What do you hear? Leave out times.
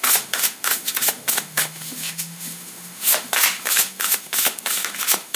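A tarot deck being shuffled by hand.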